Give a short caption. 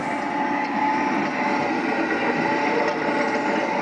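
Coin-operated construction-vehicle kiddie ride running: a steady drone with several held tones and no let-up.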